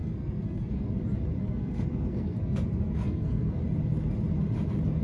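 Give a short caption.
Cabin noise of a Boeing 737-800 taxiing: a steady low rumble from its CFM56 turbofan engines at taxi power and the wheels rolling on the taxiway, with a few faint clicks.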